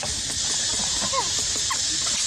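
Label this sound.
monkey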